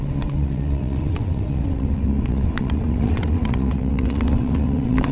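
Wright StreetLite single-deck bus heard from inside the saloon while on the move: a steady engine and drivetrain rumble with a whining tone that slides down in pitch about two seconds in, and scattered light rattles from the interior.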